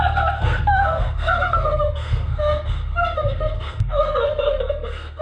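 A woman sobbing hard, a run of short, high wailing cries that fall in pitch, broken by catches of breath.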